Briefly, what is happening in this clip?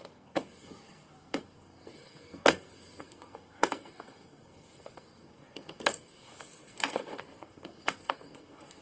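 Irregular small clicks and taps of fingers and a tool working at the carburetor and throttle linkage of a Holzfforma G660 chainsaw, the linkage being pried loose.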